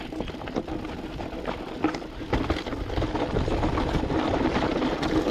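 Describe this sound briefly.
Canyon Spectral AL 6.0 full-suspension mountain bike riding down a dusty, rocky singletrack.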